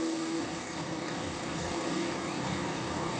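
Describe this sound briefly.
GeoTech PCS 150L chipper shredder's 15 HP Loncin four-stroke petrol engine running steadily at speed while branches are fed through it and chipped.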